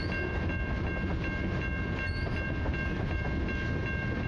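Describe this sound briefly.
Freight train's tank cars and boxcars rolling past a level crossing: a steady rumble of steel wheels on the rails, with a few steady high ringing tones held over it.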